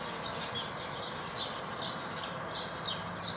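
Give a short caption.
Many small birds chirping and twittering without a break, a dense chatter of short high calls, over a steady low background noise.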